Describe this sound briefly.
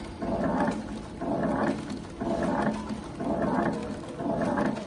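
Servo-driven horizontal flow wrapping (pillow packing) machine running.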